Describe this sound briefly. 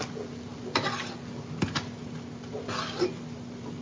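Pancakes sizzling in nonstick skillets.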